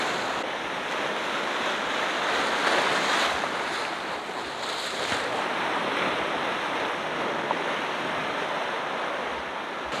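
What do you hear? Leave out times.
Sea waves breaking and washing on the shore, a steady rushing surf with wind on the microphone.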